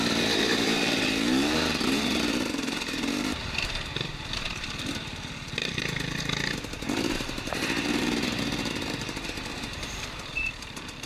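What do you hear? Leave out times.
2014 KTM 250 XC-W two-stroke dirt bike engine revving up and down repeatedly under throttle, heard from the rider's helmet.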